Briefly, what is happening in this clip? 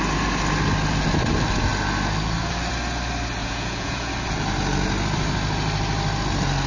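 Kubota MU5501 tractor's four-cylinder diesel engine running steadily under load as the 4WD tractor works through deep paddy mud.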